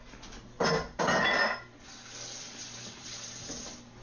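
Dishes knocking and clattering in a kitchen sink, then a kitchen tap running in a steady hiss for the last two seconds.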